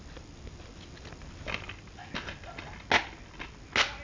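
Two sharp plastic clicks about a second apart, the second near the end, with faint rustling before them: movie disc cases being handled.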